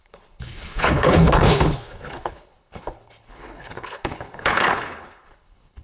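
A wooden board handled on a wooden workbench: a long, loud scraping knock about half a second in, then the board slammed down flat about four and a half seconds in.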